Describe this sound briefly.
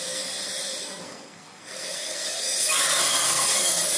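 Corded electric drill boring a hole up through a 1969 Mustang's sheet-metal hood.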